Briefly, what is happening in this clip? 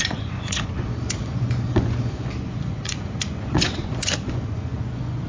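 Irregular sharp clicks and ticks from a homemade leather clicker press, a hydraulic bottle jack driving a steel plate and cutting die down into leather, over a low steady hum.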